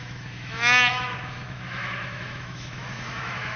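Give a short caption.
Snowmobile engines running and revving in deep powder.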